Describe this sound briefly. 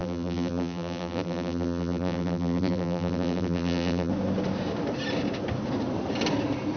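Camper van's engine running low and steady as it rolls slowly over gravel, heard from inside the cab, with a low hum and faint crackles of gravel under the tyres.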